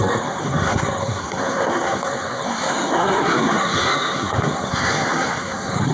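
Kayak paddling on calm water: soft splashing and trickling of paddle strokes and water along the hull, with a few small drips. The splashing swells for a moment about two and a half seconds in.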